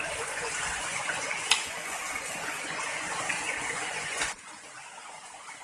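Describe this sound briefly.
Shallow rocky forest stream running and trickling over stones, a steady rush of water.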